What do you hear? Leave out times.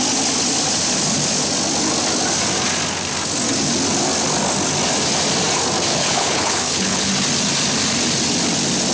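Large pulp-mill log chipper and its log infeed conveyor: a steady machinery hum with a faint high whine.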